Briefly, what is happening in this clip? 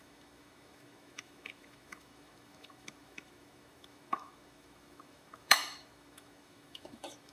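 Metal spoon stirring a thick flour and corn-starch batter in a ceramic bowl: scattered light clinks and scrapes of the spoon against the bowl.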